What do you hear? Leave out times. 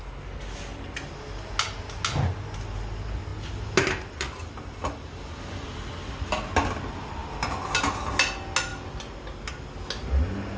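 Metal utensils clinking and tapping against a pan and dishes.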